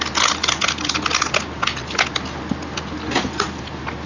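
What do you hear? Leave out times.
People eating: a quick, irregular run of small clicks and smacks as forks and spoons dig into cake and ice cream and food is eaten off them.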